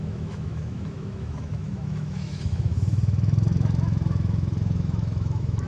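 A vehicle engine running with a low, steady rumble that gets louder about halfway through.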